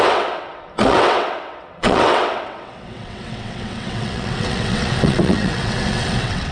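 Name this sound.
pistol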